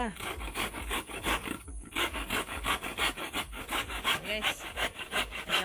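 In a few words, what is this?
handsaw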